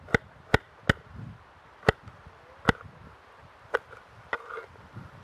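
Kitchen knife dicing an onion on a cutting board: about seven sharp, irregularly spaced taps as the blade strikes the board.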